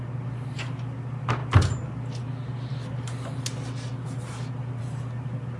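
A few light knocks and clunks of metal mower transmission parts being handled, the loudest about two seconds in, over a steady low hum.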